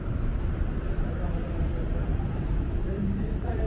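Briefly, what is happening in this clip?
Steady city street ambience: a low rumble of traffic with indistinct voices of people nearby.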